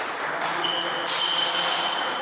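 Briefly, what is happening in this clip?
Table tennis rally: the celluloid ball clicking off the bats and bouncing on the table in a quick back-and-forth run of sharp clicks.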